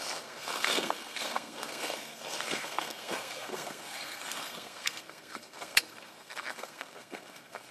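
Canvas rain fly rustling and scraping as it is pulled over a tent cot's frame and fitted at the corners, with a couple of sharp clicks in the second half.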